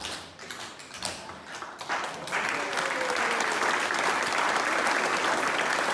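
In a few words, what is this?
tap shoes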